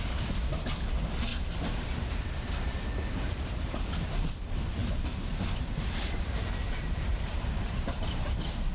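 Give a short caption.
Freight train of boxcars rolling past: a steady low rumble with the clickety-clack of wheels over rail joints.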